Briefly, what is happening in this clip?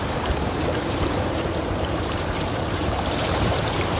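Steady rush of lake water, an even wash of noise with no clear rhythm or engine tone.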